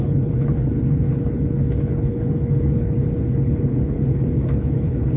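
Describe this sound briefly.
Steady jet airliner cabin noise on approach: engine and airflow drone heard from a window seat over the wing engine, a low rumble with a thin steady hum on top.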